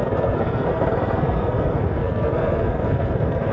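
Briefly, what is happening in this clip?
Steady vehicle engine and road noise from a moving vehicle, heard up close and without a break.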